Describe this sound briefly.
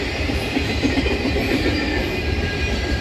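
Union Pacific freight train led by an SD70-series diesel locomotive: engine drone as it approaches.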